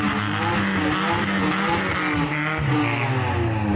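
A motor vehicle engine revving, its pitch rising and falling several times.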